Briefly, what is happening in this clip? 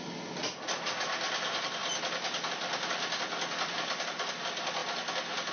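Metal lathe running with a steady hum.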